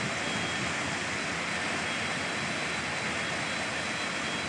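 Steady rushing noise of a floodwater torrent sweeping past, mixed with heavy rain.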